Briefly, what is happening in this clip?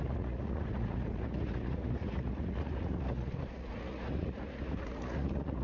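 Wind buffeting the microphone of a camera on a moving mountain bike, over the noise of the bike rolling along a dirt road.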